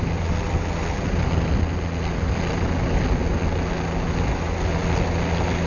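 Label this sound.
helicopter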